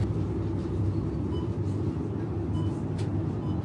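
Supermarket background: a steady low hum from refrigerated display shelves, with a few faint short high beeps and one sharp click about three seconds in.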